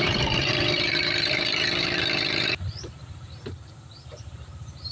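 Outrigger fishing boat's engine running loudly under way, with wind and water noise, stopping abruptly about three seconds in. After that it is quiet, with small birds chirping over and over.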